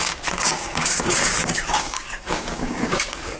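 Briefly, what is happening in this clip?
Shaved ice being crunched and chewed in the mouth: a dense, irregular run of crisp crunches with no break.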